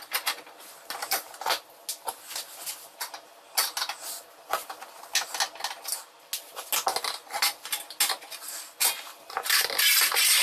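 A screwdriver backing screws out of a dishwasher's bottom access panel: irregular light clicks and ticks of the tool on the screws and panel, with a louder scraping stretch near the end.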